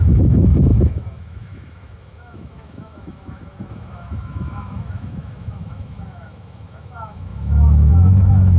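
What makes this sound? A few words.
truck engine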